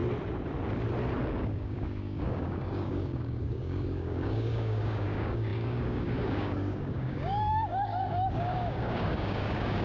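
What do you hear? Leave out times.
Kawasaki KLX140 pit bike's small four-stroke single-cylinder engine riding a dirt track, its pitch rising and falling over and over as the throttle is opened and closed.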